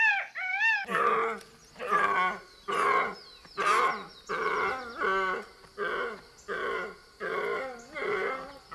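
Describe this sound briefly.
Indian peacock calling: two runs of about six loud, rising-and-falling wails.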